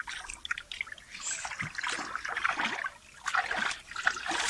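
Shallow water splashing and trickling in irregular spurts as fish are handled at the water's edge, with a short low thump near the end.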